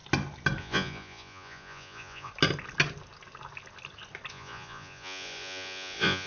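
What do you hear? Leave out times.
Sweet potato sticks frying in a pan of hot oil, bubbling, with scattered sharp clicks and taps from a metal slotted spoon against the pan.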